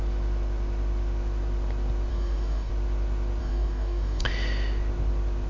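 Steady low electrical hum, with one sharp click a little over four seconds in.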